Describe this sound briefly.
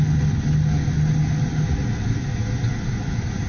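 Allett C34E battery-electric cylinder mower running as it is pushed across turf: a steady motor hum with faint higher whine from the spinning cutting cylinder.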